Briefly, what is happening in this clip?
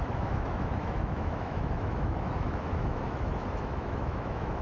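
Steady wind buffeting on the microphone of a camera carried along by a rider on a moving Onewheel, mixed with the rumble of the board's tyre rolling on asphalt. It is a loud, even rush that is heaviest in the low end, with no motor whine standing out.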